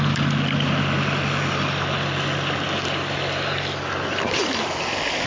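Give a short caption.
Wind buffeting the microphone.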